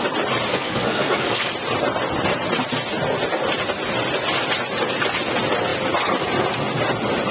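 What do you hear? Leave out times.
AMF 82-70 automatic pinsetters running: a loud, steady mechanical din full of rattling and clatter.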